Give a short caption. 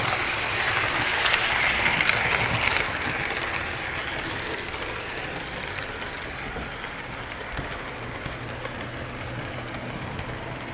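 HO scale model train, a motorized hyrail truck pulling freight cars, rolling along the track with a steady rushing rattle of wheels on rails and fine clicks.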